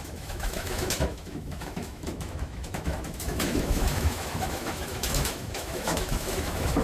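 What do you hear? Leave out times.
Racing pigeons cooing, with scattered clicks, knocks and rustling throughout.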